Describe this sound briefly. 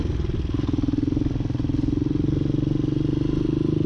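Hawk 250 dual-sport motorcycle's single-cylinder four-stroke engine running under way. Its pitch rises and falls with throttle and gear changes.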